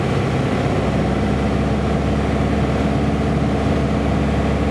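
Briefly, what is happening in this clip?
Steady drone of a single-engine Piper's piston engine and propeller heard inside the cockpit during the landing approach.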